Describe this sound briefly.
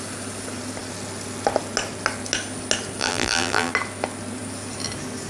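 Light clinks of a utensil against a glass mixing bowl as beaten eggs are poured into a frying pan.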